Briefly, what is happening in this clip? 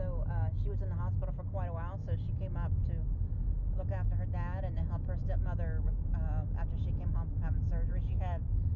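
A person talking over the steady low rumble of road and engine noise inside a moving car's cabin.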